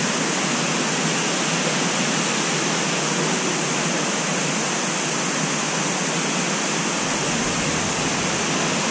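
Smith Falls waterfall pouring over a rock face into a shallow pool: a steady, even rush of falling water.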